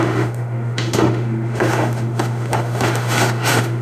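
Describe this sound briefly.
A cardboard figure box being opened by hand and a clear plastic blister tray slid out of it: irregular rustles, scrapes and small clicks of cardboard and plastic.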